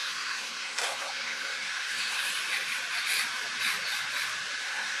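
Soft rustling of Nepenthes pitcher plant leaves being handled and arranged, over a steady hiss, with a single sharp click about a second in.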